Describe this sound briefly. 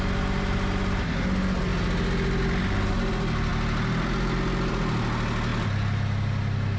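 Enclosed lifeboat's inboard diesel engine running, loud and close inside the hull.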